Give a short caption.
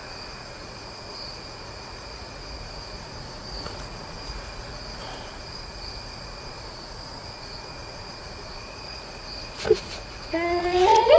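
Night ambience with a steady insect trill.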